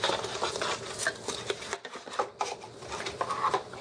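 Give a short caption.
Bubble wrap crinkling and crackling as a wrapped keyboard is handled and lifted out of its cardboard box, with scattered clicks and knocks from the box.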